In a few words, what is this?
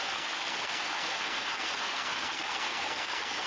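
pouring water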